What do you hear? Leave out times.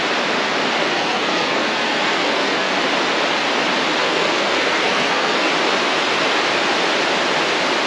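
Steady rushing of a mountain stream.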